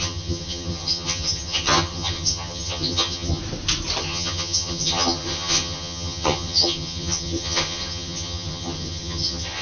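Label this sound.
frying food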